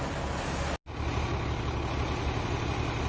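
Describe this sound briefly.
Orion VII NG diesel city buses running with a steady low engine drone.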